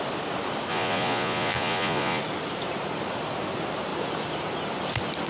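Steady rush of a fast-flowing river with a high, even insect drone over it. A few sharp knocks cut through it, two loud ones about one and a half seconds in and about five seconds in, with fainter ones near the start and just after the second loud one.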